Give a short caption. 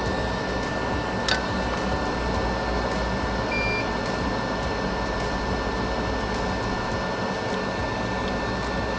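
Steady electric fan hum carrying a few faint steady tones.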